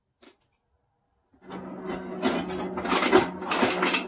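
Ice cubes clattering, being added for a smoothie, starting about one and a half seconds in, over a steady low hum.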